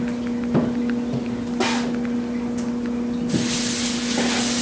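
A steady low hum with a few light knocks, then a steady hiss that begins about three and a half seconds in and keeps on.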